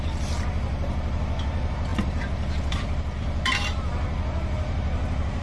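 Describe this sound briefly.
A generator running with a steady, evenly pulsing low hum, while water is poured from a mug into a steel pot of simmering potato-tomato curry.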